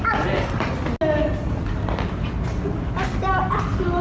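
Children's voices and chatter at moderate to low level, after a single spoken word at the start, with a momentary dropout in the sound about a second in.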